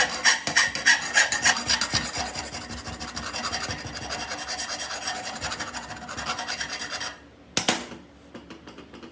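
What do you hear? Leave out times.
Rapid back-and-forth scraping strokes of a hand tool on the steel cylinder of a hydraulic jack held in a bench vise.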